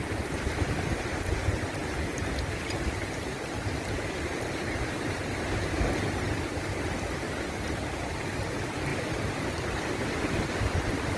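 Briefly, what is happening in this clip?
Shallow river water running over a gravel and stone bed, a steady rushing babble, with a gusty low rumble of wind on the microphone underneath.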